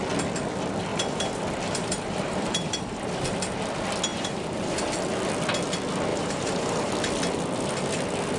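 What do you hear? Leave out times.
Brimont 8.4-tonne manure spreader running empty behind a tractor: its rotating beaters and floor chain conveyor clatter with many light metallic clicks over the tractor engine's steady running.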